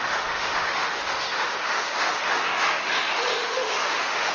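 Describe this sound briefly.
Audience applauding after a handbell choir piece.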